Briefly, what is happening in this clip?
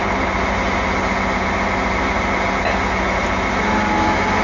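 Truck-mounted crane's engine running steadily while it lifts a load.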